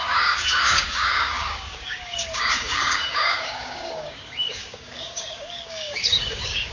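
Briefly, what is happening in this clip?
Mixed flock of small parrots (budgerigars, cockatiels, lovebirds) and pigeons chattering and chirping continuously while feeding.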